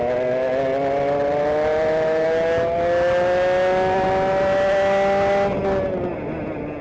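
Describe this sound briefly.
Vintage direct-drive kart's two-stroke engine heard on board at racing speed.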